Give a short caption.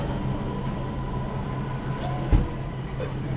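Steady low mechanical hum with a steady background rush, and a few light knocks and clicks scattered through it.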